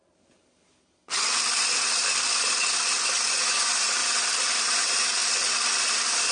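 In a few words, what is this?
hand blender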